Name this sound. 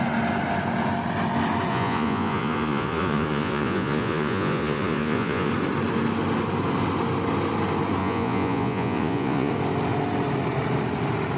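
forage harvester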